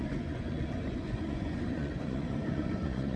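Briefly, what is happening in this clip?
Empty coal hopper cars of a freight train rolling past: a steady rumble of steel wheels on the rails, laced with rapid clicking and rattling.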